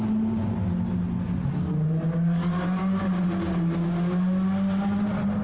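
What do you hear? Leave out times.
Several car engines revving and accelerating, their pitch rising and falling again and again, loud inside a road tunnel.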